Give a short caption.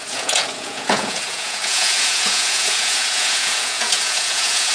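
Spaghetti alle vongole sizzling in a hot frying pan as it is stirred and tossed with chopsticks.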